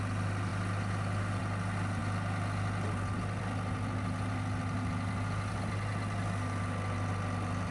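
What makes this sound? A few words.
skid steer engine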